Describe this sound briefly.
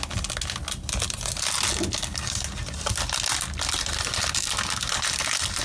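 Foil booster-pack wrapper being torn open and crinkled by hand.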